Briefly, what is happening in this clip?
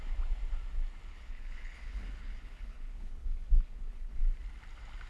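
Wind buffeting the microphone: an uneven low rumble that rises and falls.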